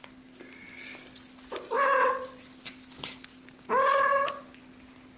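Kitten meowing twice, two short high meows about two seconds apart.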